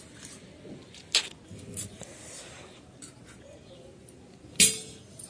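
A metal spoon clinking against a steel plate of rice, a few separate sharp clinks, the loudest about five seconds in.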